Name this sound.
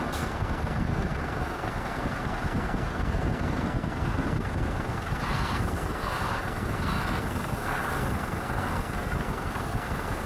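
diesel engine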